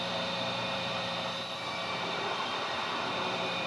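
Steady hiss with a faint, even hum of steady tones underneath.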